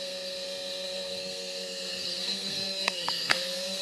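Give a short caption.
Quadcopter's electric motors and propellers hovering, a steady hum with a high whine above it.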